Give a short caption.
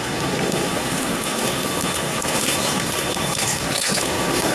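A metal utensil clinking and scraping against a small camp cooking pot of soup, in scattered light knocks.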